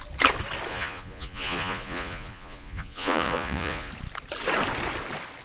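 A boat moving through floodwater: water swishing in surges about every second and a half, over a steady low rumble.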